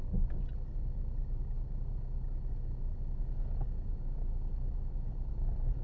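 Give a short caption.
Car engine idling, a steady low rumble heard inside the cabin through a dash cam's built-in microphone.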